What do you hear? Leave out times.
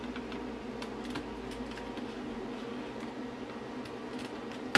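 Scattered sharp plastic clicks and snaps as a screwdriver prises open the clips of a car instrument cluster's plastic casing, over a steady low hum.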